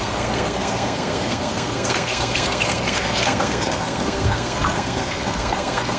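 Whisk stirring milk into a butter-and-flour roux for béchamel sauce in a saucepan: faint wet sloshing with scattered light clicks of the whisk against the pan, thickest in the middle.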